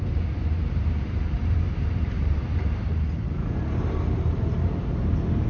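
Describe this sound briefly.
Steady low engine rumble of an idling vehicle, with street traffic noise around it.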